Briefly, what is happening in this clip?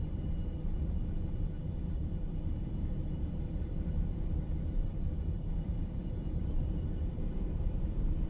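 Inside a 2000 Gillig Phantom transit bus cruising at highway speed: its Cummins ISM diesel and Voith four-speed automatic run steadily, giving a low rumble under the road noise. A faint high whine comes and goes on top.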